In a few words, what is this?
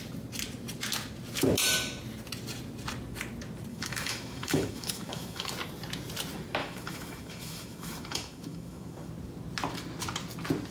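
paper wrapper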